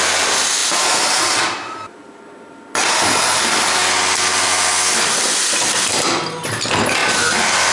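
Industrial overlock sewing head (a Juki MO-6900 on an automatic serging unit) running at high speed while the belt feed carries the cloth through, a steady whir over a motor hum. It fades out about two seconds in, is much quieter for about a second, then comes back suddenly, with a brief dip about six and a half seconds in.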